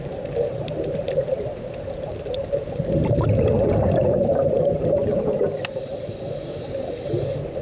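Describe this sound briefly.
Scuba regulator breathing heard underwater.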